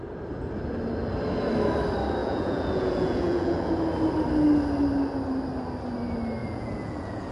Sound effects > Vehicles
Tram sound
15, iPhone, light, mics, Tram